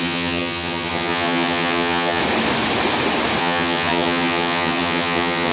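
Steady rushing of a small jungle waterfall and the water cascading over rocks below it.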